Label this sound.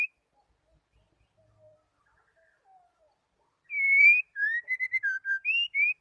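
shama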